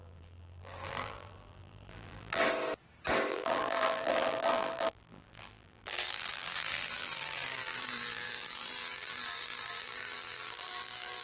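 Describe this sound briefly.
Hammer blows on a steel chrome bumper.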